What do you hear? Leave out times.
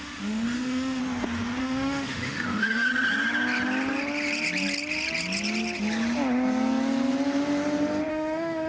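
BMW E36 M3 rally car's straight-six engine revving hard, its pitch climbing and dropping again and again through gear changes. Its tyres squeal in several short spells.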